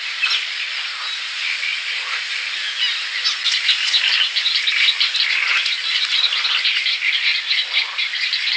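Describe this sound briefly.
Dense chorus of frogs croaking over one another.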